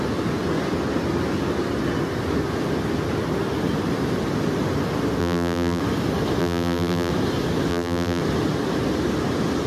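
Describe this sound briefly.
A long rake of empty sugarcane bins rolling slowly along the cane tramway, a steady even noise with no distinct clanks or squeals.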